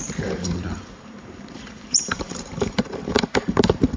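Squirrel monkey giving short high-pitched squeaky chirps: a rising one near the start and a sharp pair about two seconds in. These are followed by a quick run of clicks and rustling in the last second and a half.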